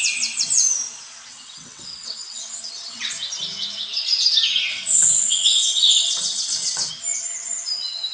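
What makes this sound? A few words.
bird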